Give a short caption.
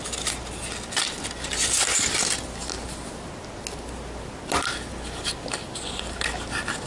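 Foil wrapper of a Kinder Surprise chocolate egg being peeled and crinkled off by hand.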